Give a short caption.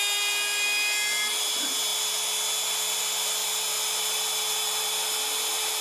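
Bosch Colt palm router spinning a two-flute end mill through bamboo on a CNC Mogul machine: a steady high whine with cutting noise.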